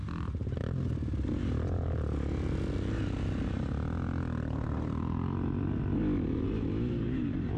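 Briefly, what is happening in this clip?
Off-road vehicle engine running and revving, its pitch rising and falling continuously.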